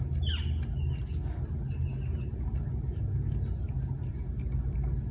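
A domestic cat eating from a plate close by: many small wet clicks and smacks of chewing and licking, over a steady low hum. There is a short high chirp about half a second in.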